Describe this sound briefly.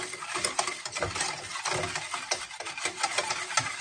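Wire whisk stirring hot chocolate milk in a stainless steel saucepan, scraping and clicking fast against the pot as the mixture thickens over the gas flame.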